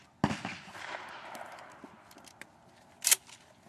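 A shotgun shot about half a second in, with a long rolling echo that fades over a second or so. A short, sharp hiss follows near the end.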